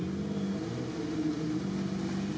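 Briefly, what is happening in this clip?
ZAZ-968M Zaporozhets's air-cooled V4 engine revving up and down in about six surges, labouring as the car wades through deep water and mud.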